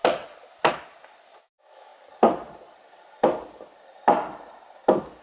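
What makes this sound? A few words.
hammer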